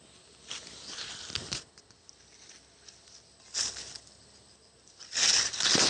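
Rustling and crunching of dry leaves and soil underfoot in a few short scattered bursts, the loudest near the end, between stretches of near quiet.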